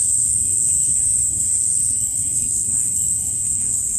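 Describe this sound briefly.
A steady, high-pitched drone of insects singing in the trees, with a few faint bird chirps.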